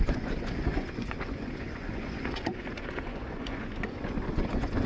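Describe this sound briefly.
A 2022 Transition Sentinel full-suspension mountain bike ridden down a rough trail: tyres rolling over dirt and rock, with frequent sharp clicks and rattles from the bike.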